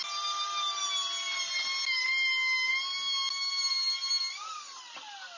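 DongCheng electric plunge router cutting a profile into the edge of a round pine board, its high motor whine dipping and recovering under the load of the cut. About four seconds in it is switched off and spins down in a falling whine, with two short knocks near the end.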